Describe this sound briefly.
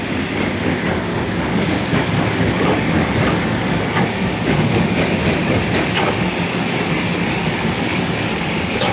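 Hitachi Zaxis 210F hydraulic excavator working: its diesel engine runs steadily under load while the boom and bucket dig.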